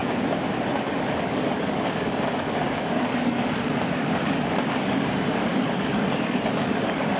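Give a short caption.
Freight train approaching and passing close by.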